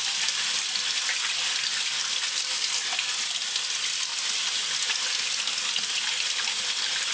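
Tap water running steadily from a bathroom faucet into a sink and splashing over hands being rinsed of soap lather.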